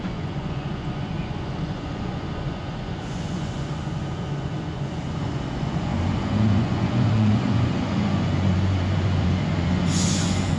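Northern Class 158 diesel multiple unit drawing into the platform, its diesel engine running louder from about five and a half seconds in, with a short burst of air hiss near the end.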